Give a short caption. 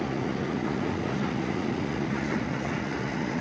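New York City subway Q train of R160 cars accelerating out of the station.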